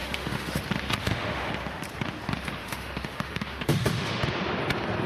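Fireworks display: a dense run of rapid pops and crackles from many bursting shells and effects, with one louder burst about four seconds in.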